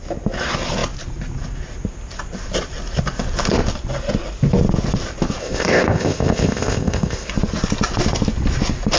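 A cardboard box being opened: a knife slitting the packing tape, then the flaps pulled open, with rustling and scraping cardboard and a few sharp knocks.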